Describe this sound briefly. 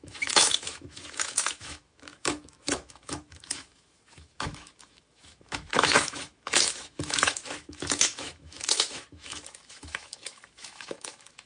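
Thick white slime squeezed, kneaded and stretched by hand, giving a dense, irregular run of small sticky crackles and pops that come in clusters with short lulls.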